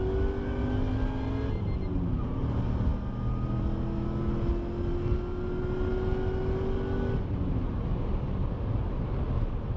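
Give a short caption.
Supercharged 6.0-litre LS2 V8 of a 2006 Pontiac GTO with a Magnuson TVS2300 blower, heard from inside the cabin while accelerating hard through the gears. The engine pitch climbs, drops at each upshift and climbs again.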